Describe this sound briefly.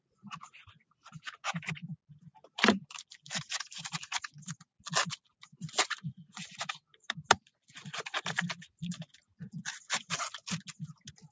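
Irregular scraping, crinkling and clicking of a plastic cylinder form being handled and trimmed with a knife inside a steel can.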